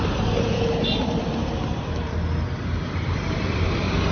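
Steady low rumble of outdoor background noise, with a brief faint tone about a second in.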